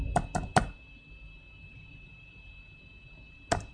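Computer keyboard keystrokes: a few quick clicks in the first second, a pause, then one more keystroke just before the end.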